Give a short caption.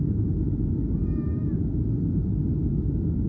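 Steady airliner cabin noise in flight, a loud low rush of engines and airflow.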